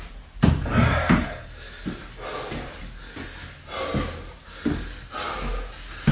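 A man breathing hard, with puffing breaths, recovering from exertion after a tough set of squat walks. Between the breaths come a few thuds of his feet on the rubber gym floor as he shakes out his legs.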